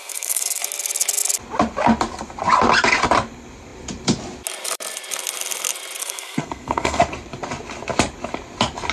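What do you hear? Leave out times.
Clicks, knocks and scrapes of dirt bike parts and hand tools being handled in a small workshop, in short clips with abrupt cuts between them.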